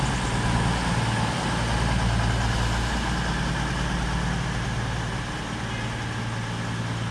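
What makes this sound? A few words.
diesel train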